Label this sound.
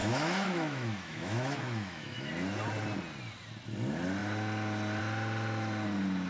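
car engine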